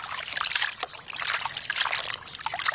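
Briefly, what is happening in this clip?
Water sloshing and splashing in a plastic basin as hands stir and rinse a heap of cleaned frogs.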